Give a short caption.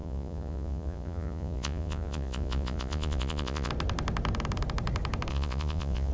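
Two long runs of sharp clicks, each starting slowly, speeding into a fast rattle and slowing again, over a low steady rumble.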